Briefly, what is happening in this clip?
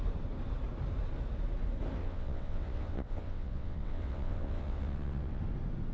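Engine and road noise inside the cab of an older vehicle driving along, a steady heavy rumble with wind buffeting the microphone.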